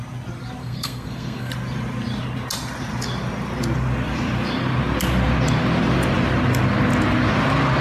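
Chewing of a sour lemon slice with three sharp clicks, over a steady low mechanical drone that grows louder in the second half.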